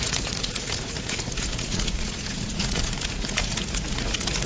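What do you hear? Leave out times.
Wood campfire crackling: a steady run of small pops and snaps over a low rumble.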